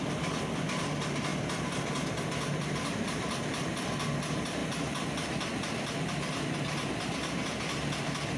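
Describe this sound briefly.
Tractor-mounted combine harvester running steadily, its diesel engine and threshing machinery giving a dense, even mechanical din with a low hum.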